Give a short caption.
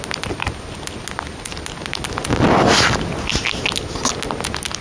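Eastern gray squirrel nibbling a hard biscuit treat held in its paws close to the microphone: a fast, irregular run of small crunching clicks from its teeth.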